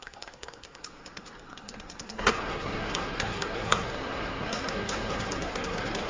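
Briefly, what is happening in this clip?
Griddle cooking: metal egg frames clink and scrape on a steel griddle.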